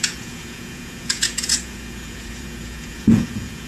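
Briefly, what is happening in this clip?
Small kitchen knife slicing through raw chayote flesh in short, crisp rasps.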